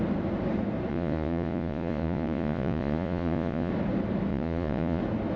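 Steady low road rumble inside a moving car's cabin, from the tyres and engine.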